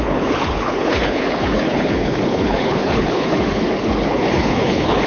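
Shallow surf washing and churning around a microphone held just above the water, with wind buffeting the microphone in low rumbles.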